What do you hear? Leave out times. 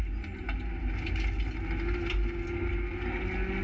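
Renault Twingo R1 rally car's engine heard from inside the cabin, revving up through the gears at full stage pace, its pitch repeatedly climbing and dropping back at each shift. Steady tyre and road noise, with frequent sharp knocks and rattles from the car.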